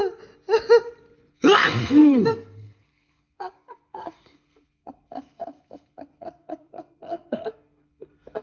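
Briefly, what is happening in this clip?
A man laughing in repeated bursts.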